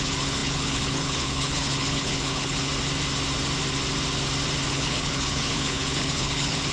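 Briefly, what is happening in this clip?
Helicopter engine and rotor noise: a steady, even drone with a constant low hum.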